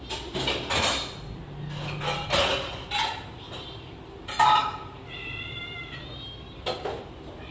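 A group of domestic cats meowing for food, with one clear drawn-out meow of about a second past the middle. Several short sharp knocks are mixed in, the loudest just before that meow.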